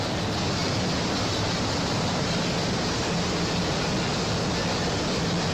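Loud, steady mechanical running noise with a constant low hum, from machinery or an engine.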